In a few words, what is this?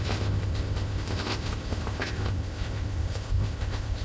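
fabric rustling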